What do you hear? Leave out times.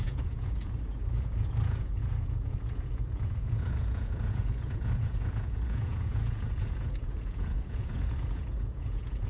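Vehicle engine and running gear rumbling steadily, heard from inside the cab while driving through deep snow, with a few light clicks and rattles.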